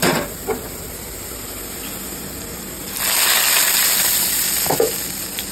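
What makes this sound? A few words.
sizzling oil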